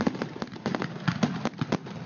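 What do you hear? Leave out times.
Aerial fireworks going off in a rapid barrage.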